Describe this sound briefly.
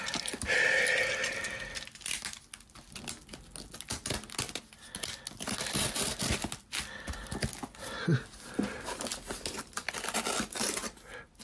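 Packaging torn open by hand: packing tape, a plastic bag and cardboard ripped and crinkled in short, irregular bursts with brief pauses between.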